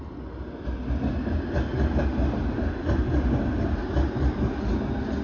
Sound effects > Vehicles
A tram passing by from distance on Insinöörinkatu 23 road, Hervanta aera. Recorded in November's afternoon with iphone 15 pro max. Road is dry.
sunny, tampere, tram